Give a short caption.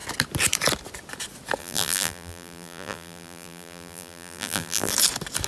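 A Panini sticker packet being torn open by hand.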